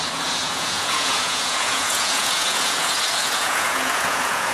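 Model trains running around the layout's track: a steady rolling noise from the wheels and motors.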